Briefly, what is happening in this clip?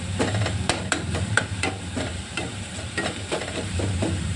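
Chopped onion and green capsicum sizzling in oil in a kadhai, with a steel spoon scraping and clicking against the pan as the vegetables are stirred.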